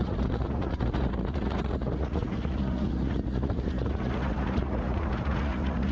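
Small motorboat's engine running steadily under way, a constant low drone, with wind buffeting the microphone and water rushing past the hull.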